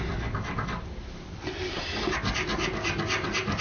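A paper scratchcard's scratch-off panel being scraped off by hand. It is faint at first, then from about one and a half seconds in comes a run of quick, evenly repeated scratching strokes.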